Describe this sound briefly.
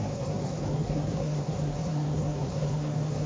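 A steady low mechanical hum with a faint whir above it, unchanging in pitch and level throughout.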